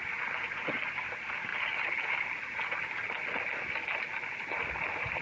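Bicycle riding on a wet gravel track in rain: a steady hiss of tyres and rain, full of small ticks and patters.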